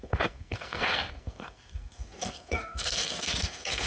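A metal hand tool scraping and crunching through gritty soil and dry pine needles while digging, with a couple of sharp clicks. The scraping gets louder and denser in the last second.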